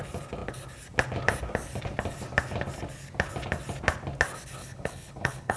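Chalk writing on a blackboard: a run of short, irregular taps and scratches as letters are written.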